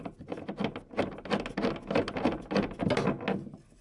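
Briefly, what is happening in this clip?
A threaded fuel pickup fitting being unscrewed by hand from a vintage snowmobile's metal fuel tank.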